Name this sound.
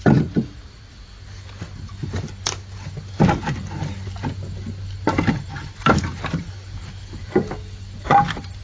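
firewood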